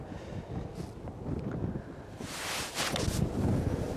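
Golf iron striking a ball off fairway turf: one sharp click about three seconds in, over light wind on the microphone.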